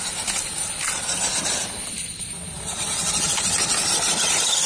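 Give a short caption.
MN99S RC crawler driving through a shallow muddy stream: a rasping whir from its electric motor and gears, with water splashing around the wheels.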